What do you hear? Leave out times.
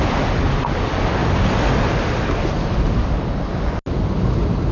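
Wind buffeting the microphone over sea waves washing against rocks, a steady rushing noise.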